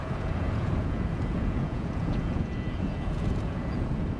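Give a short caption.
Boeing 737-800's CFM56-7B jet engines running at low power as the airliner rolls slowly after landing: a steady low rumble with a faint, steady high whine.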